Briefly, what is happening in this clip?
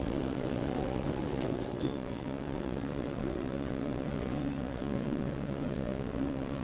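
2003 Ruud Achiever UAKA 2.5-ton air-conditioner condensing unit running, a steady hum with the rush of its condenser fan.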